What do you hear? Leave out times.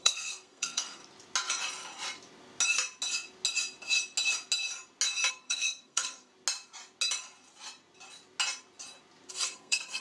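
A metal utensil scraping and tapping against a frying pan as fried onion is scraped out of it into a bowl of minced meat. It makes rapid repeated scrapes and clinks with a metallic ring.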